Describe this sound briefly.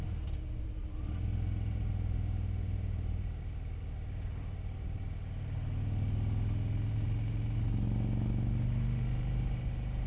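Motorcycle engine running while riding at town speed.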